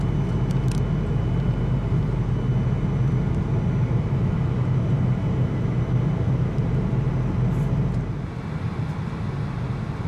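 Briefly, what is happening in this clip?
Steady low rumble of a Boeing 777-200's engines and airflow heard inside the passenger cabin.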